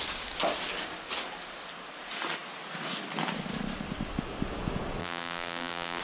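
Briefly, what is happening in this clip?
Creek water running and splashing.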